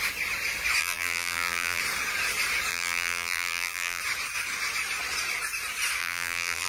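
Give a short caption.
A large flock of corvids calling together.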